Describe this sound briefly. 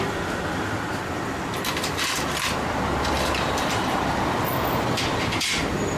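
Scattered clicks and knocks of parts being handled and fitted while an industrial overlock sewing machine's table and stand are put together.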